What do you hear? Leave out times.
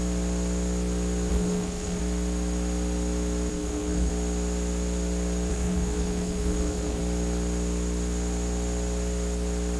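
Steady electrical mains hum with a stack of overtones, a thin high whine and a faint hiss, unchanging throughout, with no sound of the game itself.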